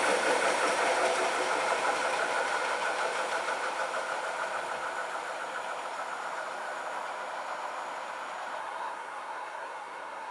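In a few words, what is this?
train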